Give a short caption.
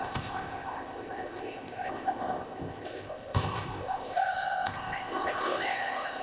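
Players and spectators talking and calling out over each other.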